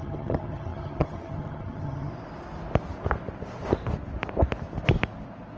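Whiteboard marker tapping and scraping against the board, with scattered short knocks and clicks from handling, over a steady low background hum. The clicks are irregular and come thickest in a cluster past the middle.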